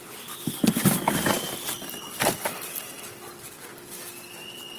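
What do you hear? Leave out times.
Doberman Pinscher puppies at play.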